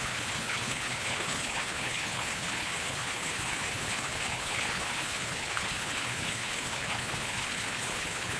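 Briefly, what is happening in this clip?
Steady rain falling, an even hiss with no single drops or knocks standing out and no change in strength.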